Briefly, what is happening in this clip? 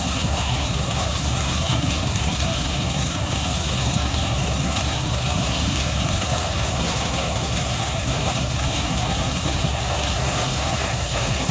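Engine-driven wood grinder running steadily as coconut fronds are fed through and ground into chips and dust. There is a constant low engine beat under the grinding noise.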